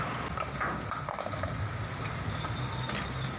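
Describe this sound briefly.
A large truck's engine idling amid street traffic, with a few knocks and clanks as a motorcycle is lifted onto the truck's flatbed.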